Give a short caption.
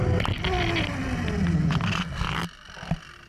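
Zip line trolley pulleys running along the steel cable at speed.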